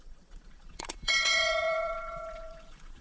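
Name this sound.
metal ring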